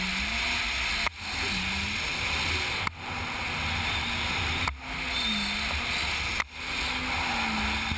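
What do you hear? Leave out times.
Yamaha FZR WaveRunner's supercharged four-stroke engine running hard. Its pitch rises and falls over and over as the throttle is worked around the course, with several brief, sudden drops in loudness. A steady rush of wind and water spray is heard over the helmet microphone.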